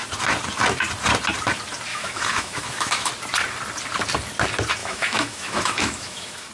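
A kitten rummaging among plastic storage boxes, making irregular light scratching, rustling and tapping. The sounds stop abruptly about six and a half seconds in.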